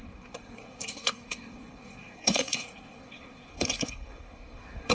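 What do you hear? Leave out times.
Pickaxe striking hard, stony earth.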